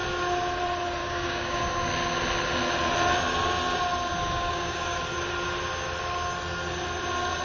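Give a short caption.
Align T-Rex 450 SE V2 electric radio-controlled helicopter hovering: a steady whine from its electric motor and gears mixed with rotor noise, the pitch wavering slightly.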